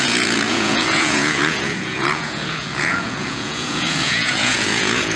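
Motocross dirt bike engines revving hard as the bikes race through the track, the pitch rising and falling with the throttle.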